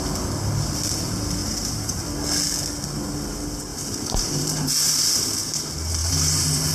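Crepe frying in a pan on a gas stove: a soft, steady sizzle, with a single sharp knock a little past three and a half seconds in.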